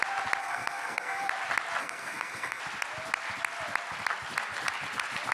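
Audience applauding, with one set of loud, evenly spaced claps, about three a second, standing out above the general clapping.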